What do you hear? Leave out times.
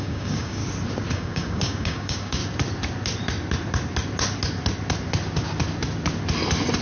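Hands massaging a bare foot.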